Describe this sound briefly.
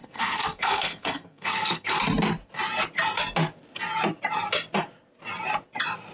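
Knife blade of laminated CPM 15V steel drawn through rope under a weighted rope-cutting test rig, a quick succession of short rasping, scraping strokes.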